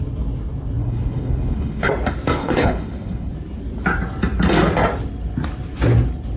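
Dishes and a spoon clinking and scraping as dog food is dished out into bowls. The clatter comes in three bursts, about two seconds in, around four to five seconds (the loudest), and briefly near six seconds.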